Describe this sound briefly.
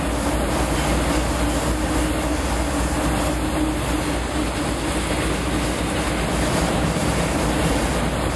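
Freight train of autorack cars rolling past, a steady, loud rumble and rattle of steel wheels on rail.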